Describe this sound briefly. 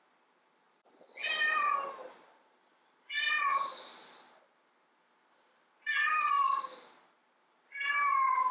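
Domestic cat meowing.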